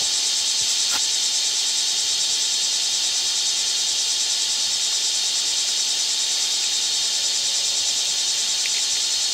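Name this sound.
insects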